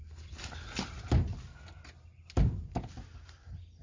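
A few dull thumps with lighter knocks: two deeper thumps a little over a second apart, each near a sharper knock.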